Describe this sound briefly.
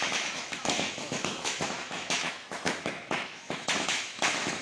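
Firecrackers bursting on the ground in a rapid, irregular run of sharp bangs and crackles.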